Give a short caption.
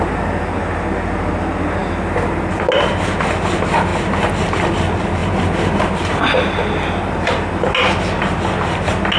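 Wooden rolling pin rolling dough on a board, knocking and clacking against it in short sharp strokes.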